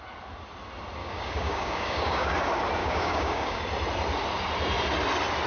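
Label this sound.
train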